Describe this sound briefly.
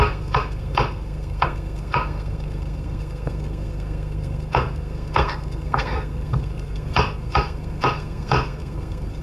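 Kitchen knife slicing button mushrooms on a plastic chopping board: sharp knocks of the blade against the board, in quick runs of several strokes separated by short pauses.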